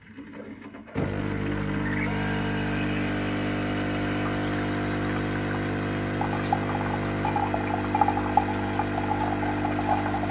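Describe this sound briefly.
Nespresso OriginalLine capsule machine brewing a Lungo.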